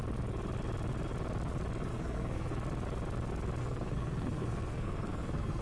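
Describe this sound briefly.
Helicopter in flight heard from inside its cabin: a steady low rotor and engine drone with a faint constant whine above it.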